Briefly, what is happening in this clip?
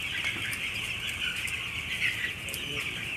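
A large flock of young broiler chicks peeping continuously, a steady high-pitched chorus.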